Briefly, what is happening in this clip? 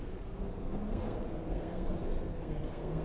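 Offshore racing powerboat engines running hard as the boats pass across the water.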